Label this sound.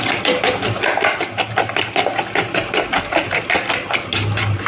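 fork and bowl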